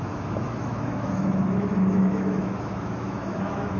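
A steady low motor hum, like a vehicle engine, that swells about halfway through and then eases off.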